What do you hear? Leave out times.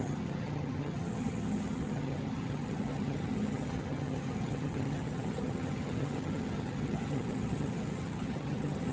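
Steady drone of a combine running and harvesting corn, heard from inside the cab.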